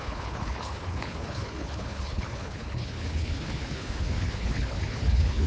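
Steady rain falling on wet pavement and standing water, with scattered drop ticks. A low rumble underneath swells near the end.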